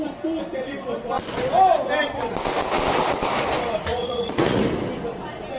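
Voices, with a rapid series of sharp cracks and pops through the middle of the stretch.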